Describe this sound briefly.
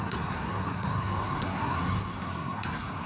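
Pot of spinach soup bubbling on the boil while a metal ladle stirs the leaves, with several sharp clinks of the ladle against the pot.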